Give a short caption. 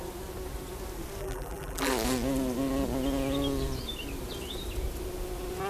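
Bumblebees buzzing in flight, passing in and out in several separate passes with a wavering pitch.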